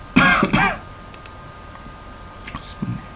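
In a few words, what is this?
throat clearing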